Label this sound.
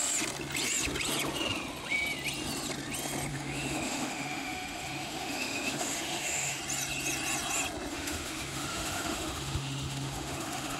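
RC car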